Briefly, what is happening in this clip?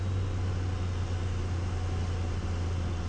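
A Cessna 180's six-cylinder Continental O-470 engine and propeller holding a steady low drone during a short approach to landing.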